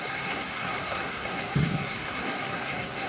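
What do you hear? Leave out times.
Radio-controlled scale wheel loader running with a steady mechanical whine made of several held tones, and a few soft knocks as it works the soil.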